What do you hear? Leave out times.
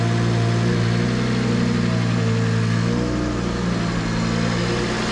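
Audi RS3 2.5-litre turbocharged inline-five idling steadily, breathing through a 4-inch CTS turbo inlet and open cone filter.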